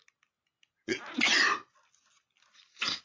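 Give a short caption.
A man sneezing loudly several times in two bouts.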